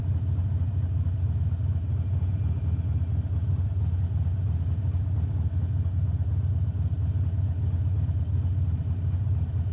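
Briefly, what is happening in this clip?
2020 Harley-Davidson Forty-Eight's air-cooled 1200 cc V-twin idling steadily through Khrome Werks slip-on mufflers, with a low, even note and no revving.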